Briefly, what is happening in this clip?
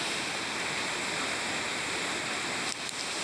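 Whitewater rapid rushing: a loud, steady roar of churning river water, broken by a few brief clicks.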